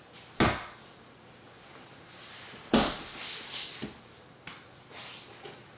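Two heavy thuds of bodies and hands hitting a padded grappling mat, about two seconds apart, the second followed by scuffling and rustling of clothing, then a few lighter knocks.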